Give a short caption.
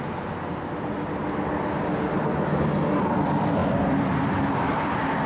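Steady road traffic.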